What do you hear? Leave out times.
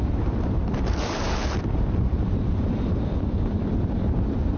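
Wind buffeting the microphone of a camera on a moving car, a steady heavy rumble mixed with road noise.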